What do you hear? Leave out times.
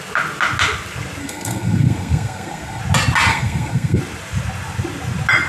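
Spoon scraping and clinking against a steel pan and a stainless steel bowl while thick semolina kesari is scooped out and served: a scatter of light clinks and scrapes.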